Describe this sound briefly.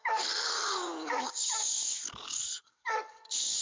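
Coonhound barking treed at a raccoon up the tree.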